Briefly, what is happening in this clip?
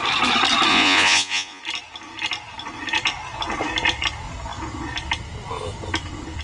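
Steel balls rolling in a wooden marble-run sculpture.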